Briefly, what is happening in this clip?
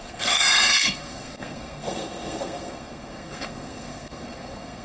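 Brief handling noises: a couple of clicks.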